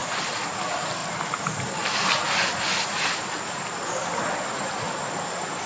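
Steady high-pitched insect drone of forest insects, with a few faint soft clicks or rustles about two to three seconds in.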